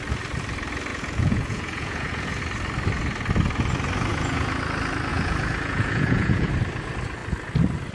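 Wind buffeting the microphone in gusts over the steady running of a tractor engine.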